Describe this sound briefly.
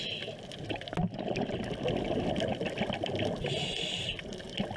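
Underwater breathing of a scuba diver through the regulator, heard from underwater.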